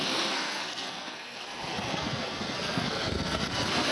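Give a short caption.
Black Sea surf washing up and drawing back over a pebble shore.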